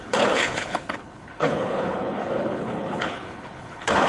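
Skateboard hitting the ground hard about half a second in and clattering, then its wheels rolling steadily on pavement. Near the end comes a second hard impact of the board landing, with rattling.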